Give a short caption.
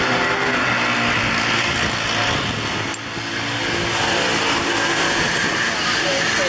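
A vehicle engine running close by, a steady low hum, with people talking in the background.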